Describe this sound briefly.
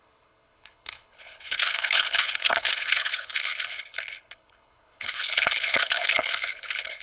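Small cubes rattling and clattering inside a plastic bin as it is shaken, in two long spells of dense clicking.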